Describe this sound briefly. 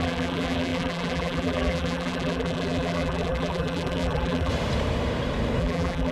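John Deere 850K crawler dozer's diesel engine working as it pushes sand, with the clatter of its steel tracks.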